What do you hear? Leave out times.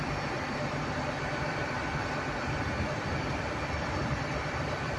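LNER Azuma Class 800 train standing at the platform, its underfloor equipment giving a steady low hum with a faint high whine.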